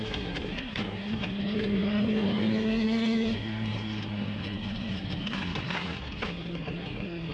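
Motorcycle engine running under way, with rushing wind noise. About three and a half seconds in, the engine note and level drop as the throttle comes off, and the pitch then slides slowly lower.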